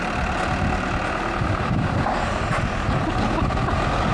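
Telehandler's diesel engine running as the loader works in the snow, with a few light knocks through the middle.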